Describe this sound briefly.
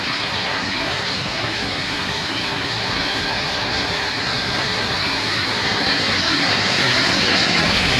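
Muddy floodwater rushing past in a steady, loud wash.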